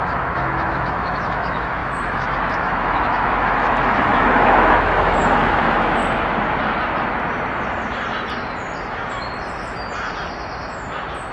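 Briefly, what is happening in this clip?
Distant vehicle passing.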